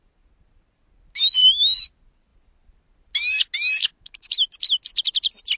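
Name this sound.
goldfinch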